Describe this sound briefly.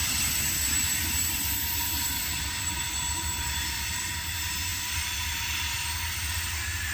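Freight train tank cars rolling past, with a dense, steady rumble of steel wheels on the rails.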